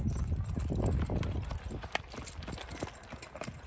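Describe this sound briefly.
A ridden horse's hoofbeats on soft arena dirt in a steady rhythm.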